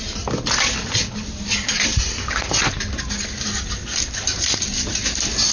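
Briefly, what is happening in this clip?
Garlic cloves being peeled by hand: the dry papery skins crackle and tear in short, irregular bursts, with occasional sharp clicks from the cloves and the steel bowl.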